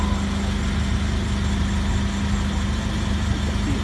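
Forklift engine idling steadily, a continuous low hum.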